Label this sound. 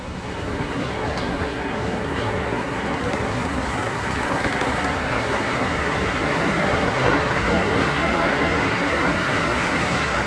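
train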